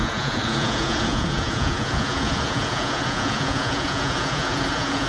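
Walk-in cooler condensing unit running, compressor and condenser fan giving a steady hum. The compressor is straining under load while it is being recharged with refrigerant, which the technician calls putting it "through hell".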